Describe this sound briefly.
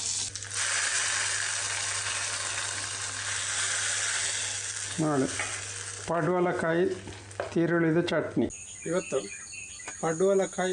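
Green chillies sizzling as they fry in hot oil in a pan, being stirred.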